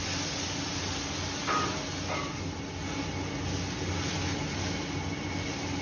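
A gas wok burner running, with food sizzling and hissing in the hot wok. There are two short metallic clinks of the ladle against the wok about one and a half seconds in.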